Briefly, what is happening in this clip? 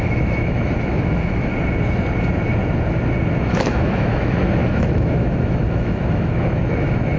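Running noise of a 100 series Shinkansen train at speed, heard inside the passenger car: a steady low rumble of wheels on rails with a faint high whine over it. A single sharp click sounds late on.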